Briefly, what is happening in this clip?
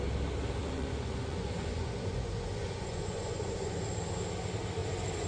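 Diesel engines of Mitsubishi light trucks straining up a steep dirt slope in low gear.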